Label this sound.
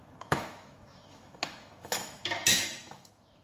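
handling noise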